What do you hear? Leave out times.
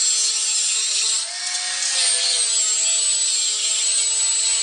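Ozito cordless angle grinder running with a cutting disc, slicing through a wireless router's plastic case and the metal parts inside. The motor's pitch sags each time the disc is pressed into the cut and recovers when the pressure eases, many times over, under a harsh grinding hiss.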